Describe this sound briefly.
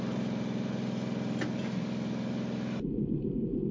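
A boat's engine running with a steady, even hum inside the wooden cabin.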